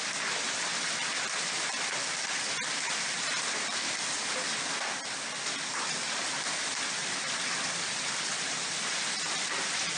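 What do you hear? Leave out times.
Heavy rain pouring down during a thunderstorm: a steady, dense hiss of downpour, with a few sharp ticks of impacts now and then.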